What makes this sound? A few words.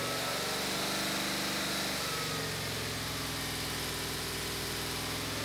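V8 engine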